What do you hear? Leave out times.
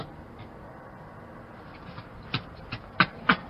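Hamadryas baboons lip-smacking while grooming.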